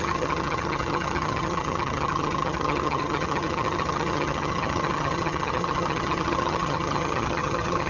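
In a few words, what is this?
tractor engine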